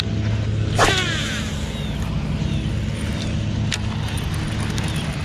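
A baitcasting rod cast: a swish about half a second in as the line goes out, followed by a steady low hum with a couple of light clicks from the reel.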